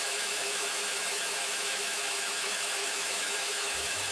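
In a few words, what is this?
starter motor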